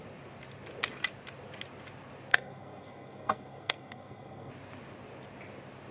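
About seven sharp clicks and knocks at uneven intervals, the loudest about two and a half seconds in, over a steady hiss with a low hum.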